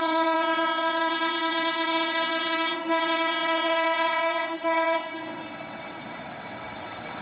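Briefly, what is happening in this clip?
Indian Railways express train horn.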